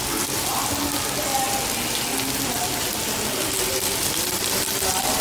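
Sauce sizzling and spattering on a hot iron steak plate under the steak and hamburger patty: a steady hiss with scattered crackles, which grow denser near the end.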